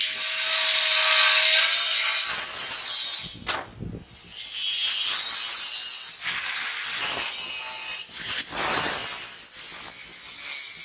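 Angle grinder cutting into the hardened steel of an old circular saw blade with a thin cut-off disc: a loud, high hissing grind that starts with the motor's whine, breaks off about three and a half seconds in as the disc is lifted, then resumes with a few brief dips.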